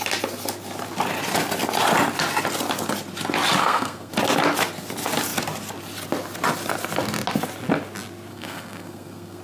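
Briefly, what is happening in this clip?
Paper instruction leaflet pulled from a cardboard box and unfolded by hand.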